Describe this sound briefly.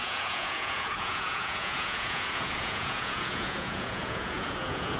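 Steady, even background din of an auto-show exhibition hall, with no single voice or machine standing out.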